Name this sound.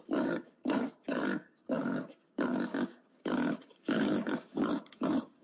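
wild pig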